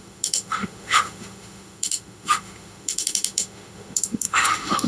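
Typing on a computer keyboard: scattered single keystrokes, then a quick run of clicks about halfway through, over a faint steady low hum.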